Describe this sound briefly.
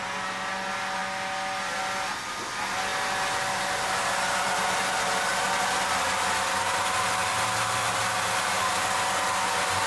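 Motors of a homemade six-axis motion-control camera gantry running as they drive the camera to its next position: a steady whirring hiss with faint whining tones.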